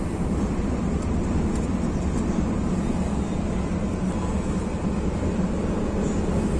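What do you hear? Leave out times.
Steady low engine and tyre rumble heard from inside the cabin of an intercity bus cruising at highway speed.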